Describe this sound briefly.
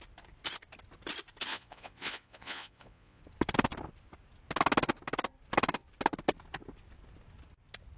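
Metal internal parts of a JATCO JR403E automatic transmission being pulled from the case and set down on a steel workbench: irregular clinks, knocks and scrapes.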